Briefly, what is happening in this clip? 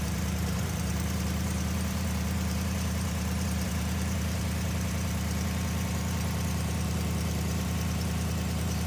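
Chevrolet Silverado V8 idling steadily through a freshly fitted Stainless Works cat-back exhaust.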